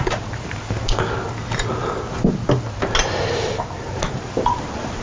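Scattered light clinks and knocks of small offering cups and ritual implements being picked up and set down on a table.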